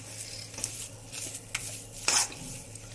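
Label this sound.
stirring spatula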